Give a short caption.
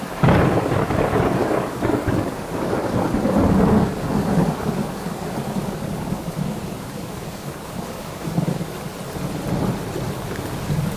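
Thunderstorm: steady rain with thunder.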